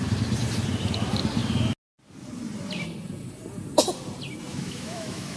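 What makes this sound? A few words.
outdoor ambience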